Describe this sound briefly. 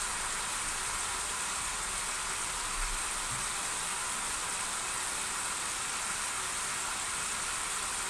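Chicken breast with chopped onion and green pepper sizzling steadily in a pan, an even hiss.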